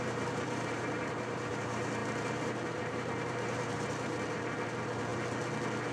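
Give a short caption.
Clausing metal lathe running steadily under power during Acme thread cutting: an even motor and gear-train hum with a steady whine.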